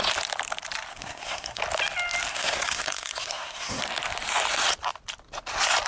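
Close-up chewing and crunching of a crisp fried vegetable pastry, with its paper wrapper crinkling in the hands.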